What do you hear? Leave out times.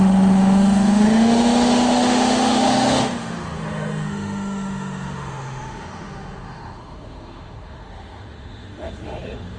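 Turbocharged 6.0 engine of a truck on a chassis dyno making a full-throttle pull.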